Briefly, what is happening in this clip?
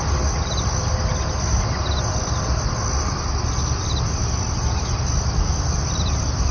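Crickets chirping at dawn in a steady, faint, high chorus.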